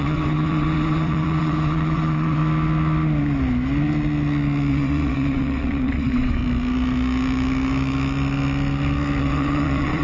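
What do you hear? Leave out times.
Moto3 racing motorcycle engine heard onboard, held at high revs with a steady hiss of wind over the microphone.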